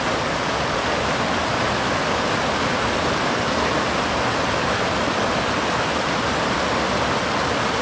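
Mountain river rushing over boulders and small cascades: a steady, unbroken rush of white water.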